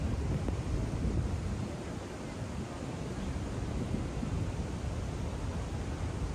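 Iguazú Falls heard close up: a steady, dense rush of a huge volume of water pouring over the cliffs, heaviest in the low rumble.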